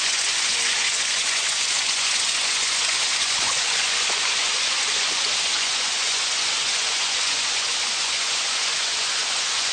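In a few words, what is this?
stream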